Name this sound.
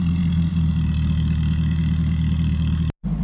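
outboard motor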